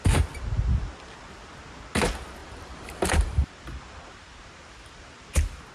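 Firewood logs pulled off an SUV roof rack and thrown down, landing with four sharp wooden knocks spread over several seconds.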